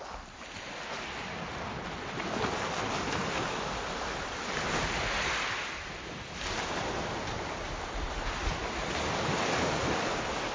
烏崁里, Magong City - Small beach
Small beach, Sound of the waves
Zoom H6 + Rode NT4
Penghu County, Magong City, 23 October 2014